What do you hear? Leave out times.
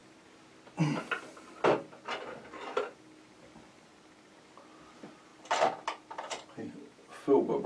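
Irregular light clicks, taps and knocks of painting tools being handled as a filbert brush is picked out and put to work: brush handles and tools tapping against the palette and containers.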